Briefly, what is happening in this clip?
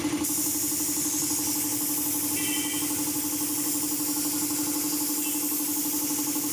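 Air compressor running steadily while a gravity-feed spray gun hisses as it sprays paint.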